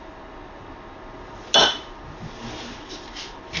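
A plastic syringe being drawn full of water and lifted from a drinking glass, its tip knocking the glass once with a short, bright clink a little before halfway. This is followed by faint handling noise.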